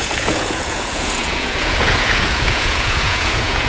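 Mountain bike tyres rolling over a dirt road, with wind rumbling heavily on the microphone.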